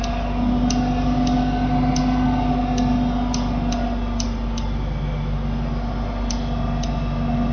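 Light sharp clicks, about a dozen at uneven intervals, over a steady low electrical hum.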